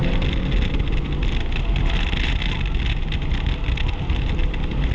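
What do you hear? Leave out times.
Audi RS3's turbocharged five-cylinder engine running hard at track speed over 100 mph, heard from inside the cabin. The engine note is mixed with a steady roar of wind and tyre noise.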